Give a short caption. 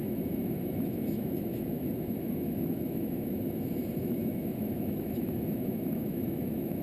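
Steady aircraft cockpit noise while taxiing: an even low rumble of the engines and airflow, with a thin high whine over it.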